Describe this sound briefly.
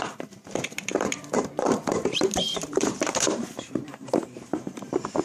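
Empty plastic cola bottle crackling and crunching as a Border Collie bites and shakes it: irregular bursts of crinkling plastic and sharp clicks.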